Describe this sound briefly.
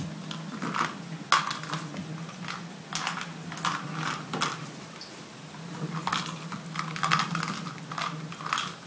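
Small plastic treat ball being rolled and nudged by a rabbit across a tile floor, giving irregular clicks and knocks as it bumps along and the dried papaya treats inside rattle.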